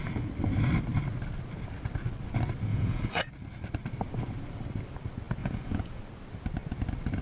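Handling noise of a spinning rod and reel: rustling and small clicks, with one sharp, loud knock about three seconds in.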